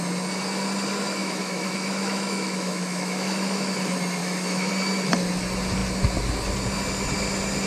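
Electric hand mixer running steadily at medium speed, its beaters whipping cream cheese frosting to mix in the vanilla and sugar. A sharp click comes a little past halfway, and after it a low rumble joins the motor hum.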